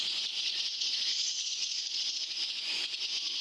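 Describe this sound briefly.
Swiftlet calls: a dense, continuous high-pitched chirring twitter, of the kind played from a swiftlet-house lure recording to draw the birds in to nest.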